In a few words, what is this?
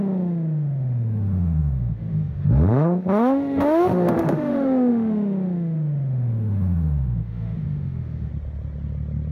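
car exhaust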